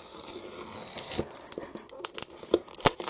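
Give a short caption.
Cardboard book mailer being slit open along its edge with a small blade, giving rustling and scraping with irregular sharp clicks and crackles as the card and tape give.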